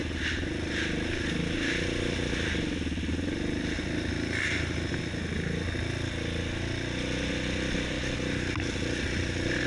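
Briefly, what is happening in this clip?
Quad (ATV) engine running steadily while riding a rough trail, with several sharp knocks and clatter scattered through it.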